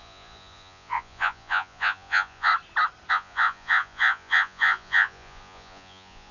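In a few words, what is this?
turkey call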